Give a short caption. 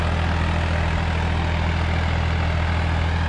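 Swaraj 855 XM tractor's three-cylinder diesel engine running steadily under load, pulling a 9x9 disc harrow through the soil.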